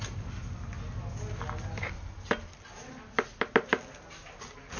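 Hands working potting soil around a newly planted caladium in a plant pot, giving sharp clicks and taps: one about halfway through, then four in quick succession. A low hum fades out before the clicks.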